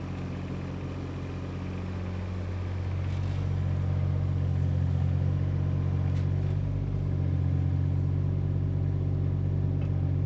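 Case CX17C mini-excavator's diesel engine running steadily under the load of digging, getting louder about three and a half seconds in as the bucket scoops and lifts soil.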